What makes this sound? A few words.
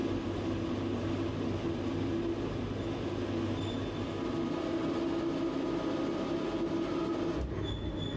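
elevator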